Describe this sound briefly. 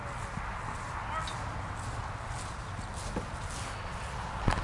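Steady outdoor background noise with faint distant voices and a few light clicks, ending in a sharp knock.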